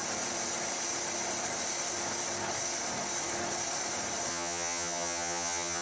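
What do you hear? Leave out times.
Small bench lathe running with its tool facing a cast iron backing plate: a steady motor whine over the cutting noise.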